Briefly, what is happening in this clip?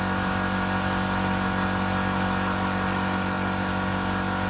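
Air compressor motor running steadily while it builds up pressure in its tank.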